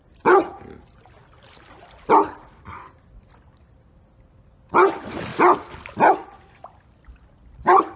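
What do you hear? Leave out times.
Large shaggy white dog barking: single barks and quick runs of two to four.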